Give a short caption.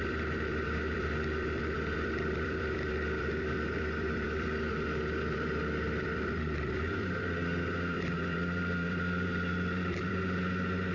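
Simson Schwalbe KR51/2 scooter's single-cylinder 50 cc two-stroke engine running under way, heard from on board.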